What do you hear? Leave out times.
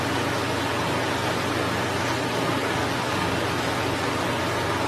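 Electric fan running: a steady, even rushing noise with a low hum under it.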